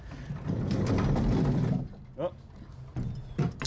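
Manual pallet jack rolling a loaded pallet across a box truck's floor: a loud rumble starting about a second in that lasts a little over a second, then a few sharp knocks near the end.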